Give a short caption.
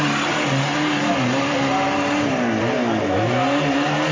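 Small tractor's engine revving as it drives through a deep mud pit, its pitch falling and rising again several times.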